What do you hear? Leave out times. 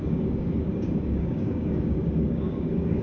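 A light rail tram running along its track, heard from inside the driver's cab. A steady low rumble and hum of wheels and motors continues throughout, with scattered faint clicks.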